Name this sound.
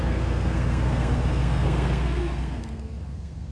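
diesel engine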